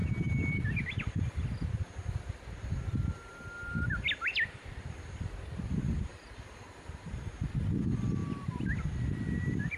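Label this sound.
songbird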